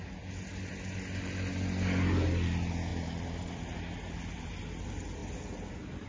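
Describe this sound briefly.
Road vehicles passing one after another, each swelling up and fading away with a rise and fall in pitch as it goes by.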